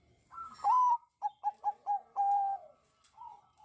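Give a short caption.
Male Bangkok-bred zebra dove (perkutut) cooing.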